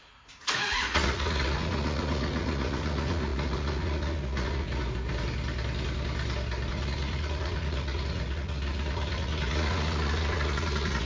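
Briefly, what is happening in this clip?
Motorcycle V-twin engine running at idle.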